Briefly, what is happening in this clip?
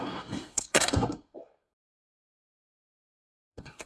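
A few thunks and a clatter of small metal tools and parts being picked up and set down on a table.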